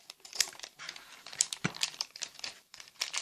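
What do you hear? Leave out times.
Foil Lego minifigure blind bag crinkling and rustling as it is handled and snipped open with scissors.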